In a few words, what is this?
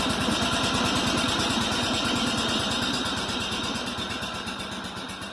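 engine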